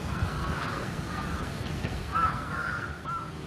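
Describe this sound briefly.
Birds calling.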